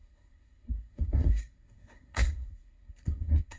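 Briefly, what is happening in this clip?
One-handed plastic quick-release bar clamps being squeezed, shifted and knocked against a wooden workbench as a glue-up is clamped. Irregular clacks, knocks and scrapes.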